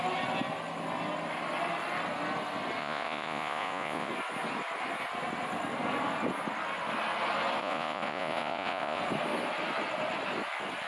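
Aircraft engine running steadily, its tones slowly gliding up and down in pitch.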